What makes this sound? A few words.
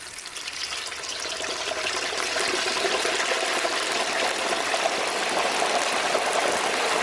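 frying oil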